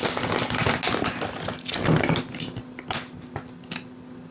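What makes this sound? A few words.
plastic bag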